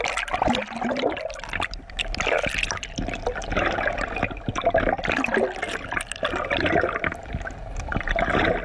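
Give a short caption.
Water rushing and gurgling past a camera towed underwater, heard from below the surface, with a steady hum beneath it.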